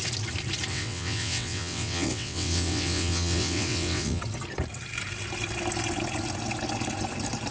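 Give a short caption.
Tap water running from a kitchen faucet into a metal pot in a stainless-steel sink, a steady rush.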